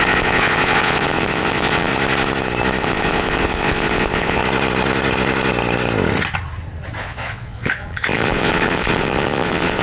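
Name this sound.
brush cutter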